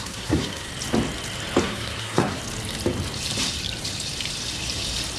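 Kitchen tap running faintly into a sink, with five soft drips or knocks about half a second apart in the first half.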